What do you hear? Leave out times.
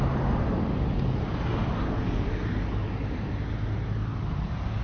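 Road traffic.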